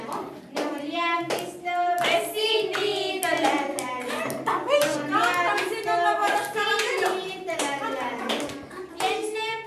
Chimborazo, Équateur - A la escuela
Children sing in a nursery school campaign.